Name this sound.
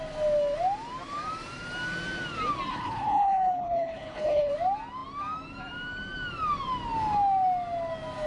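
siren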